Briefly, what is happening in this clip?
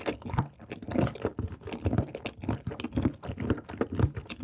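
Close-miked wet chewing of raw shrimp: a dense, continuous run of sticky clicks and squelches.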